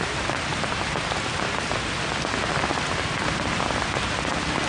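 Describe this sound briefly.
Steady rain falling on forest leaves, a continuous hiss dotted with many sharp individual drop hits.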